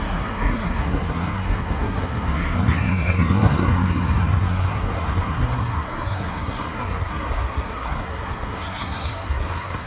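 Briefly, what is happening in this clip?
Woodland birds singing: short whistled calls and a few rapid trills over a steady rushing background noise.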